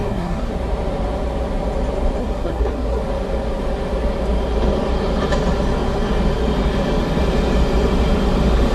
passing trains, Vienna
trains passing in central Vienna